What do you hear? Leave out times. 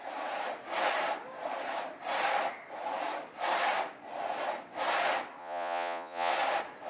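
Two-man pit saw ripping a log lengthwise, one sawyer on top and one below.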